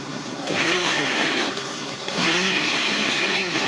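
Ginger-garlic paste sizzling as it is spooned into hot oil and fried onions in a large aluminium pot, in two surges, the first about a second in and the second halfway through.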